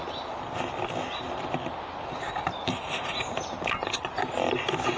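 Grey squirrel at a wooden feeder box, making faint irregular taps and clicks as it climbs on and feeds. A sharper click comes about four seconds in, with a few more just after it.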